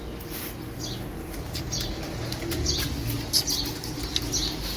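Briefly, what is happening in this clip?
A cat crunching dry kibble: short crisp clicks at irregular moments, over a steady low rumble of wind buffeting the microphone.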